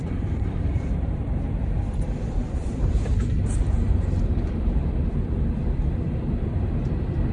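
Steady low vehicle rumble heard from inside a car's cabin, with no distinct events standing out.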